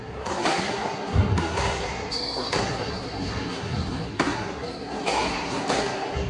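Squash rally: the ball cracks off rackets and the court walls roughly once a second, each hit ringing briefly in the court, with low thuds in between.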